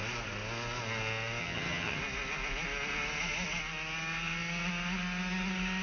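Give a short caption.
Racing kart engine heard from on board, revving up along the straights and dropping off into the corners, its pitch climbing and falling several times.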